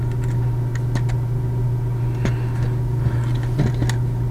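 Scattered small plastic clicks and taps from Lego bricks of a clock-tower model being handled, over a steady low electrical hum.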